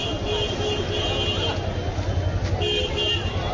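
A vehicle horn sounding in short repeated toots, four in quick succession and then two more about two and a half seconds in, over the chatter of a large crowd.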